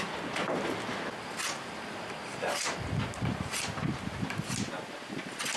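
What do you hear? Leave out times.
Fixed-blade bushcraft knife whittling and scraping down the thick end of a peeled wooden stick: irregular short scrapes and clicks of the blade on the wood.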